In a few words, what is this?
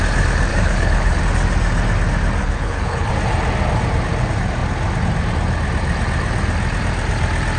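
diesel engine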